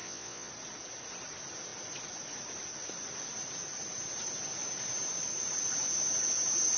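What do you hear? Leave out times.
Kaempfer cicada (niiniizemi) singing: a continuous, high-pitched buzzing drone with no breaks, its pitch shifting slightly a few times.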